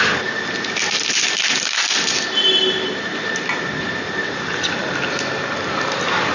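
Crackly rustling of fresh coriander and green chillies being handled and pressed into a steel mixer-grinder jar, loudest for about a second and a half near the start, followed by a few light clicks.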